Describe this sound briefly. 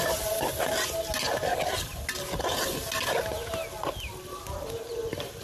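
Metal spatula stirring and scraping fish heads and pieces through sizzling spiced oil in an aluminium pot, with many small clinks against the pot.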